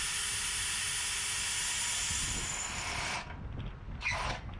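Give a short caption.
A cordless power tool runs in bursts against metal trunking.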